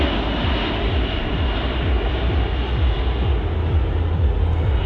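USAF C-17 Globemaster III's four Pratt & Whitney F117 turbofan engines running loud and steady as the jet banks overhead, a deep rumble with a faint high whine that fades about three and a half seconds in.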